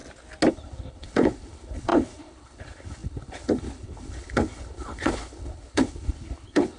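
Repeated sharp blows of a hand tool at a building site, about one every three quarters of a second, with a brief pause about two seconds in.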